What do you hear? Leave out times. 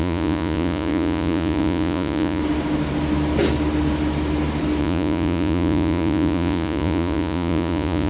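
Sanding on a car body panel, a steady scratchy rubbing over a continuous machine hum.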